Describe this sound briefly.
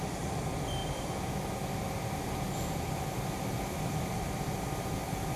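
Haas ST-10 CNC lathe taking light facing passes with flood coolant on: a steady spray of coolant over the machine's running noise.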